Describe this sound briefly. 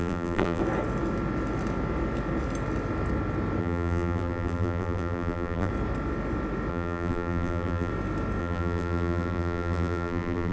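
Steady background hum with a faint high tone, broken by a few light clicks and knocks of a utensil against a wok of chicken in water.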